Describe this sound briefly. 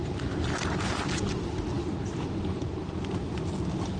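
Metal hive tool prying and scraping between the wooden frames of a beehive box.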